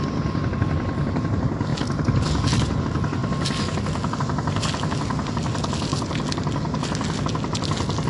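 An engine running steadily: a low drone with a fast, even pulse that comes through more clearly from about halfway in.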